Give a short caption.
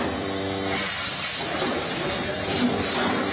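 Automatic rotary premade-pouch packing machine running: a steady hum from its drive.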